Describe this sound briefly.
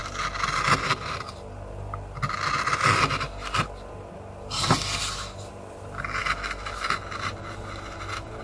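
Hand carving gouge cutting into cottonwood bark.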